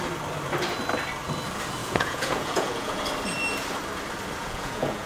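Busy workshop room noise: indistinct voices in the background with scattered small clicks and taps.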